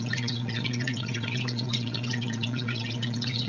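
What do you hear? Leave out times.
Aquarium water trickling and bubbling with a constant fine crackle of dripping, over a steady low hum.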